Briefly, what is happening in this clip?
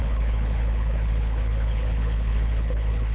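Drain jetting unit's engine running steadily, a constant low hum, while its high-pressure hose works inside the drain to clear the blockage.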